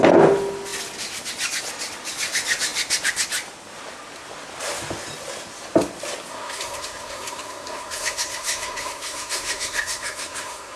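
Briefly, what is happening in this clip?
Kitchen prep work.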